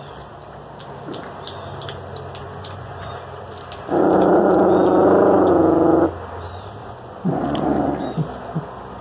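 Puppies play-growling while wrestling: one sustained growl of about two seconds near the middle, then a shorter, quieter growl about a second later.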